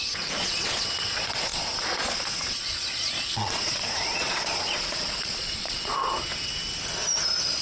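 Rainforest ambience: insects keep up a steady high-pitched drone, with a few light clicks and rustles of twigs and leaves and a brief faint chirp about five and a half seconds in.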